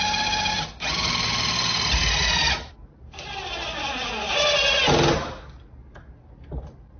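Cordless DeWalt drill's motor whining steadily as it drives a screw into a wooden block, dipping briefly once, then stopping. It starts again with a rising whine, gives a short louder burst, and stops a second or two before the end.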